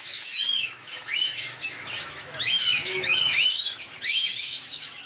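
African grey parrot calling in a rapid string of short whistles, chirps and squawks, several a second, some gliding up or down in pitch.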